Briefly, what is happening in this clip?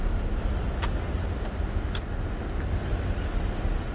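Boeing 747-400 flight deck noise in flight: a steady low rumble.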